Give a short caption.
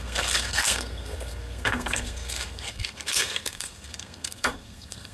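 Hand-work noises.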